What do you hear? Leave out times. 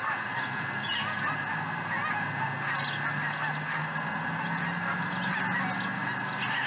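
A flock of geese honking continuously, a dense clamour of overlapping calls.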